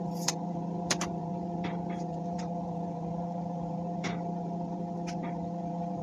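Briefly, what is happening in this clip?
A steady machine hum with scattered light clicks and ticks.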